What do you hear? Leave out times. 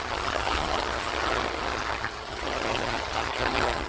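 Small choppy waves breaking and splashing over rocks and pebbles at the water's edge.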